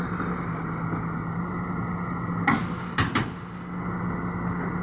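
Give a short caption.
SANY SY215C crawler excavator's diesel engine running steadily under load.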